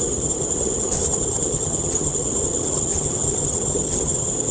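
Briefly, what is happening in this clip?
A steady, high-pitched insect chirring in the background.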